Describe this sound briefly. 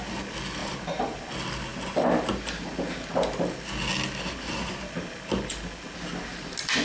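Utility knife scoring a sheet of wood veneer along a steel ruler, with the ruler and veneer being handled: a string of short, uneven scrapes and clicks.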